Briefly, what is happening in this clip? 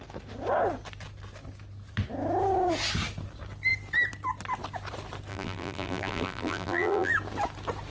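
A litter of very young puppies whimpering, squealing and giving small growls and barks.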